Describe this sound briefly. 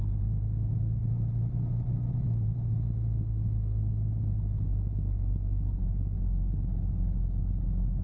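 Motorcycle engine running as the bike pulls away and rides along the road.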